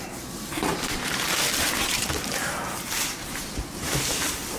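Handling of a cardboard box and its plastic air-cushion packing: irregular rustling and crinkling with a sharp click about a second in.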